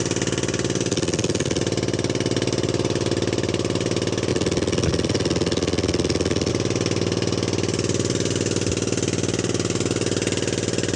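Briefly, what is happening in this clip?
Outrigger fishing boat's engine running steadily.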